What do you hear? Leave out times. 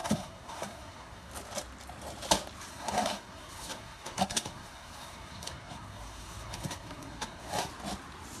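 Irregular knocks, scrapes and rustles of hands working at ground level close to the microphone, over a steady low rumble.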